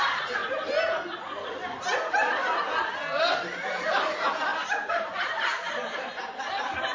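People laughing over a voice-chat connection, several voices overlapping.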